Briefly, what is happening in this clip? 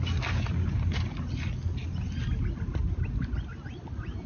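Kangaroo eating grain from an open hand.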